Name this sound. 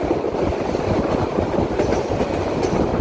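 train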